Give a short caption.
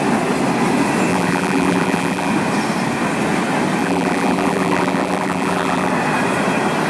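A Florida East Coast Railway freight train loaded with rock.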